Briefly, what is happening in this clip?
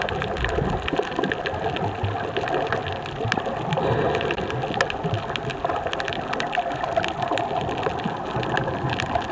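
Underwater camera audio: a steady muffled water noise full of dense crackling clicks.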